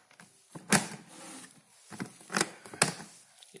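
Hard plastic knocks and clatter from a homemade oil-draining spinner's container and lid being handled, about five sharp knocks, the loudest about a second in.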